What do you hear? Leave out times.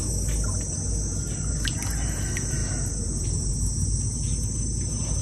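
Steady high-pitched insect chorus, with a low rumble underneath and a few faint clicks.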